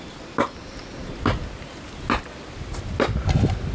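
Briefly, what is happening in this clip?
Scattered sharp taps and crumbly rustling as hands press chicken drumsticks into dry breadcrumbs and set them on a metal plate.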